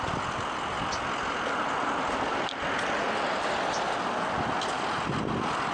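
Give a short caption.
Steady motor-vehicle and road traffic noise.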